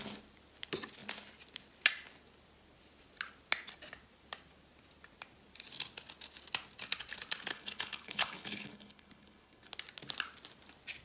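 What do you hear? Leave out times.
A snap-off utility knife blade shaving and cutting a bar of dry soap: a crisp crackling crunch as brittle flakes break away.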